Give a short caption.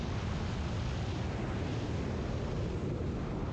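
Snowmobile engine running steadily at trail speed, mixed with heavy wind rushing over the microphone.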